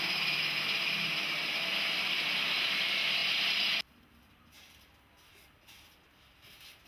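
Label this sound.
power tool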